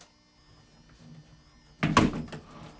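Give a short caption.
Several sudden knocks and thumps.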